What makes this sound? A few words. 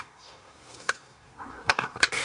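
chopping knife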